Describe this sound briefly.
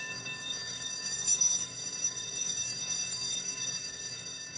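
A 24-volt DC vibrating fire alarm bell rings continuously after being set off from a manual pull station.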